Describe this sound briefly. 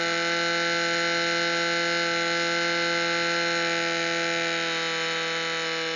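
Portable firesport pump engine running hard while it drives water through the attack hoses.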